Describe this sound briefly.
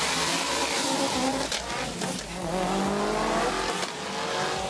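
Drag-racing cars accelerating hard down the strip, their engines climbing in pitch through the gears again and again, each rise cut short by a shift.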